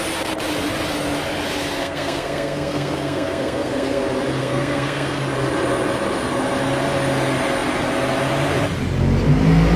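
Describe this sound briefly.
Pulling tractor engine running hard under load with a high steady whine.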